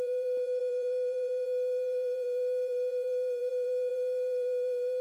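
Bars-and-tone test signal: one steady, unbroken mid-pitched sine tone held at a constant level.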